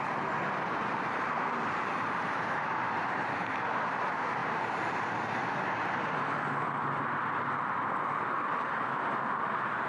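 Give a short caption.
Steady noise of heavy freeway traffic, constant in level throughout.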